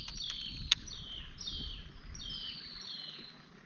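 A bird calling: a run of short whistled notes, each sliding downward, repeated about twice a second and stopping about three seconds in. A single sharp click sounds about a second in, over a low rumble.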